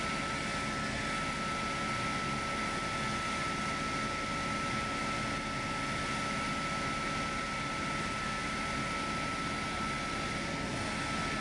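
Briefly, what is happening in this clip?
Arterki MJ-250-1300 automatic reciprocating single-side sawing machine running.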